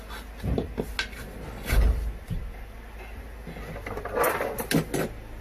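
Hands setting bent plant-support stakes into a terracotta pot of geraniums: scattered light knocks and clicks, one heavier low thump about one and a half seconds in, and a cluster of clicks and rustling near the end.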